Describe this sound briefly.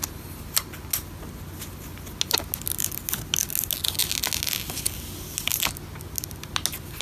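Close-up handling sounds of a new iPhone SE (2020) being unboxed.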